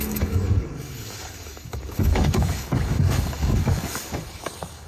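Ford F-150 pickup's engine switched off, its steady hum winding down and dying within the first second. Then irregular thumps and rustles as a person climbs out of the cab, steps on the running board and down onto dry leaf litter.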